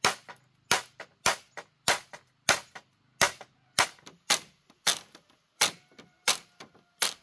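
Machete blade chopping at a green bamboo pole, a sharp knock about twice a second.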